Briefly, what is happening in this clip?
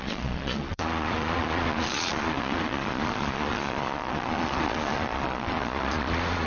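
Steady low outdoor rumble with a constant low hum.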